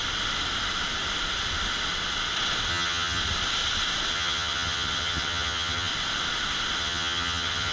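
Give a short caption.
Steady hiss of rushing water in a river gorge.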